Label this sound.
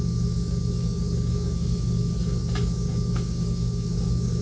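room hum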